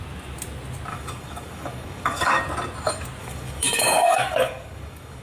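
Bamboo grilling-clamp sticks clattering and clinking against a ceramic plate as they are handled and set down, in two short bursts about two and three and a half seconds in, with a few faint ticks before them.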